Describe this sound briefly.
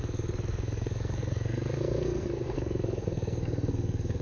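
Small motorcycle engine of a homemade reverse trike running steadily while riding at low speed.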